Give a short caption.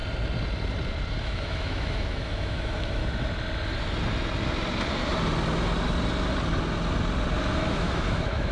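Honda NC700X motorcycle's parallel-twin engine running on the move, its note rising and falling a little through the bends, over a steady rush of wind and road noise on the bike-mounted camera's microphone.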